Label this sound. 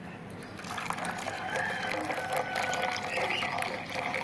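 chicken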